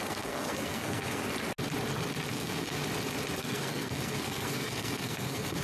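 Eggs sizzling as they fry in a rectangular non-stick pan: a steady crackling hiss, broken by a brief drop-out about one and a half seconds in.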